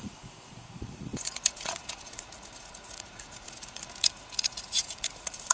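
A broom's bristles swept across the floor in short strokes, making soft, irregular scratchy ticks and scuffs. A couple of soft thumps come in the first second or so.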